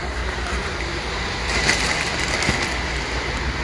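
Steady low rumble of a moving vehicle heard from inside, with a short spell of rattling and clicking about two seconds in.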